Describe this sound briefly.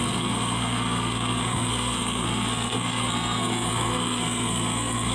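JCB 3DX backhoe loader's four-cylinder diesel engine running steadily while the backhoe digs.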